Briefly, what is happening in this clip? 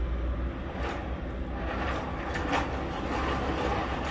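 A run of sharp squeaks and clicks.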